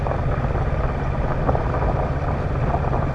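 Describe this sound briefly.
Kawasaki Versys 650's parallel-twin engine running steadily on the move, mixed with tyre noise over a rough gravel road.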